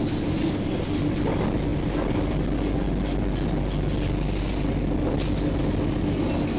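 Passenger train running through a station, heard from inside the carriage: a steady rumble of wheels on the rails with a constant low hum and a faint high whine.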